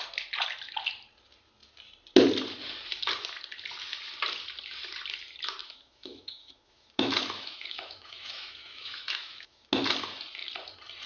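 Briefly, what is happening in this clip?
Soaked gritty blocks crushed and crumbled by hand in a basin of water: sloshing, splashing and gritty crumbling.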